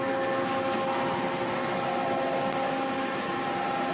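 A 1997 Mazak Quick Turn 20 CNC lathe running with a steady, quiet hum made of several even tones. There is no bearing or ball screw noise from its axes. A single sharp click comes a little past the middle.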